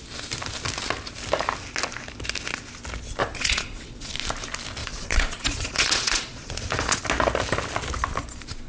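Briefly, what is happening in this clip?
Blocks of Plain Jane Cap gym chalk being snapped and crushed by hand: irregular crunchy cracks as pieces break off, with crumbling of chunks and powder between them.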